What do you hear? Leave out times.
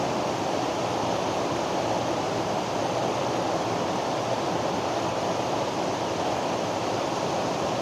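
Waterfall rushing steadily, an even noise of falling water that holds constant throughout.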